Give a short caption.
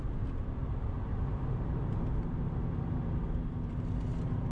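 Mk5 Golf's 2.0 TDI Pumpe-Düse four-cylinder diesel engine driving hard around a lap, its pitch drifting slowly up and down with the throttle.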